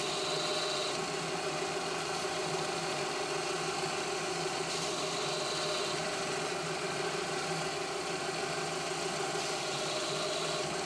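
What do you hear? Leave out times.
Small milling machine's spindle motor running steadily, turning a cork-faced engine-turning tool charged with pumice powder against an aluminium sheet.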